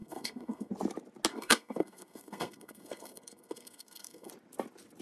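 Chef's knife cutting through soft beeswax honeycomb and tapping the wooden cutting board: a run of irregular small clicks and knocks, the loudest about one and a half seconds in, fewer and quieter after that as the pieces are handled.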